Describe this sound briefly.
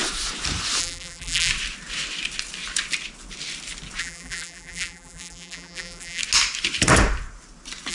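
Hands working with craft materials: irregular rustling, crinkling and tearing, with scattered sharp clicks.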